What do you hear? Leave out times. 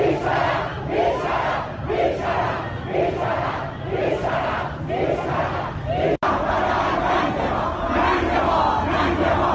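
A large crowd of protesters chanting political slogans in unison, in a steady rhythm.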